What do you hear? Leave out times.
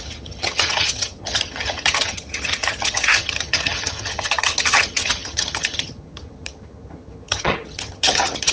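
Small plastic bags of diamond painting drills crinkling as they are handled and opened, with many scattered sharp clicks and rattles of the drills and their containers.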